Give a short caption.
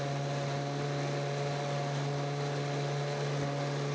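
1970 Johnson 9.5 hp two-stroke twin outboard motor running under way.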